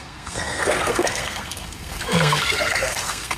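Water in a shallow river being stirred and moved, with irregular knocks and clatter.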